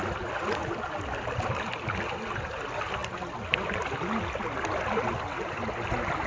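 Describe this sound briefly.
Water pouring out of a culvert into a canal, a steady even rush, with a couple of short clicks.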